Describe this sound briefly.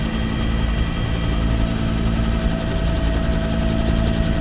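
Helicopter in flight heard from inside the cabin with the side door open: rapid, steady thudding of the rotor blades under a constant high whine, with a wash of rushing air.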